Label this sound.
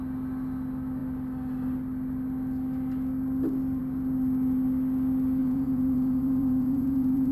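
truck engine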